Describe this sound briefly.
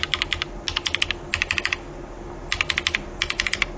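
Typing on a Geonworks Frog mechanical keyboard with lubed Gateron Clear linear switches in an aluminium plate and CRP Desko keycaps.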